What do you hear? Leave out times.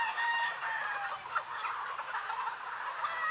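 A large flock of free-range native chickens clucking together in a dense, constant din, with roosters crowing among it.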